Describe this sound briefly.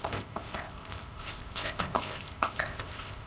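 Utensil stirring a thick, wet okra, egg and cornstarch batter in a stainless steel mixing bowl, with irregular sharp clicks where it knocks the metal bowl. The batter is being mixed until the cornstarch dissolves and everything is blended.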